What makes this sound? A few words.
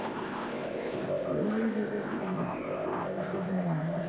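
rally car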